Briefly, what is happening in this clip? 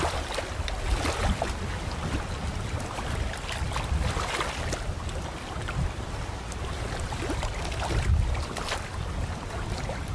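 Wind buffeting the microphone in a steady low rumble, with faint rustling now and then.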